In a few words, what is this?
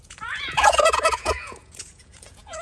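turkey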